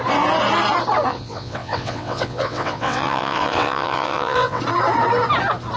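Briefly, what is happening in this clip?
A large flock of laying hens (Rhode Island Reds, barred Plymouth Rocks and Black Australorps) clucking and calling over one another without pause. A steady low hum runs underneath.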